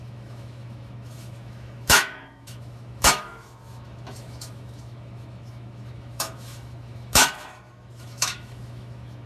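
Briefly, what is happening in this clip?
Hammer striking the steel teeth of a 32-inch buzz saw blade, setting every other tooth. About eight sharp, widely spaced blows with a brief metallic ring.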